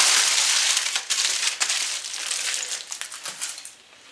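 Aluminium foil being crumpled and crinkled by hand, a dense crackling rustle that dies away about three and a half seconds in.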